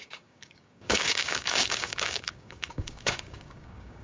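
Foil wrapper being crinkled and crumpled in the hands, a dense crackling run of about two and a half seconds starting about a second in, with a few sharp snaps near the end.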